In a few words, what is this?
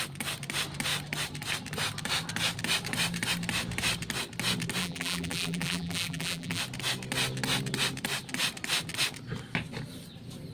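spray bottle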